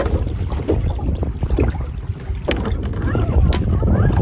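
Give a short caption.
Small waves slapping against the hull of a bass boat: a steady low rush with many irregular small knocks. Wind buffets the microphone.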